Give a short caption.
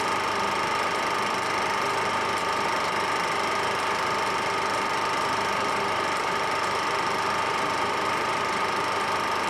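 Small-gauge film projector running: a steady mechanical whirr with a constant whine and hiss, unchanging throughout.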